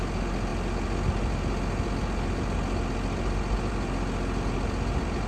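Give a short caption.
Heavy diesel farm machinery running steadily at potato harvest: tractors hauling trailers, heard largely from inside a cab.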